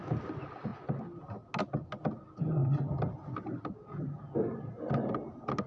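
Irregular clicks and knocks, several a second, with brief low murmurs between them.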